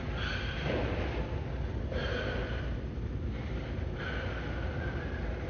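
A man breathing hard while shadowboxing: four short, forceful exhales about two seconds apart, over a steady low hum.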